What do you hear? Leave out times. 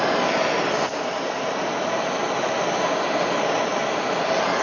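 Propane torch flame hissing steadily, with its level dipping briefly a few times.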